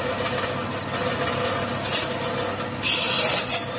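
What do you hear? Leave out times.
Electric meat band saw running with a steady motor hum, its blade rasping in repeated short bursts as it cuts whole chickens into pieces.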